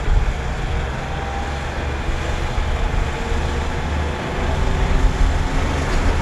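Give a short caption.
Cog railway railcar running on the rack track, a loud low rumble that fades as it draws away, with a faint, slightly rising whine in its last stretch.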